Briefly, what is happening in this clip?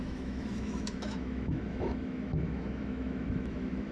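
Handling noises.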